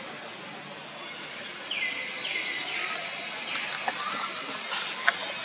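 Bird calls in forest: a run of short downward-sweeping whistles about half a second apart, starting about one and a half seconds in, over a faint steady background, with a single sharp tick near the end.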